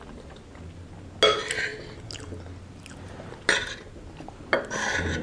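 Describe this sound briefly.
Eating sounds: close-up chewing and mouth noises, with metal cutlery clinking and scraping on ceramic plates now and then.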